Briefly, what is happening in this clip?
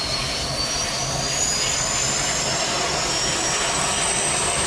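AgustaWestland AW139 helicopter's twin turboshaft engines and main rotor running up on the helipad before take-off.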